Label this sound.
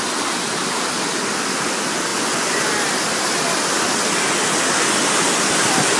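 floodwater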